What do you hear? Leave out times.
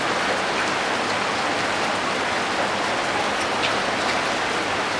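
Heavy rain falling steadily: an even hiss with a few sharp drop ticks scattered through it.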